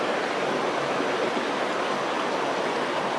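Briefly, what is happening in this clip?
A small mountain stream rushing and splashing over rocks in a small cascade, a steady, unbroken sound of running water.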